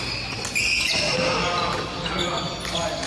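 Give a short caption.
Badminton rackets striking a shuttlecock during doubles play, sharp hits at irregular intervals, echoing in a large hall, with voices mixed in.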